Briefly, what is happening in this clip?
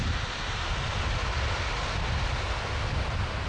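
Small waves breaking and washing up a sandy beach, with strong wind buffeting the microphone in a steady low rumble.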